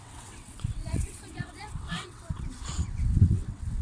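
Low rumble of wind on the microphone, growing louder near the end, with faint voices in the background.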